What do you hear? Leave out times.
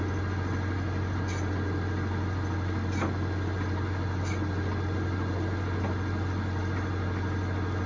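Tractor engine running steadily at idle, a constant low drone, with a few sharp clicks and knocks scattered through it.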